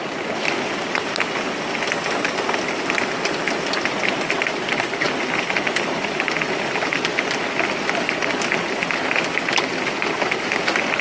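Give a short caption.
Steady rain falling, with frequent sharp ticks of drops hitting a hard surface. A few of the ticks are louder than the rest.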